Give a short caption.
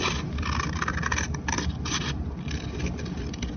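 Scissors cutting slowly through folded paper: a faint, irregular run of short snips with the paper rustling between them.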